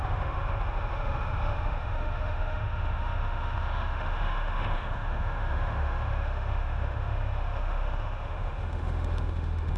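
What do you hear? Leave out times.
Motorcycle engine running at road speed under heavy wind rumble on the microphone, its note slowly rising and falling with the throttle.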